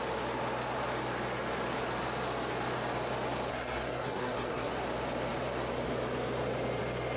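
Radio-controlled Scania model truck's sound module playing a steady, low diesel-engine drone as the truck drives slowly, over a constant haze of hall background noise.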